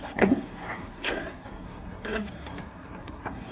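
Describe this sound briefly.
Scattered irregular clicks and knocks as the EGT sensor's threaded fitting is worked and tightened into its bung on the dump pipe.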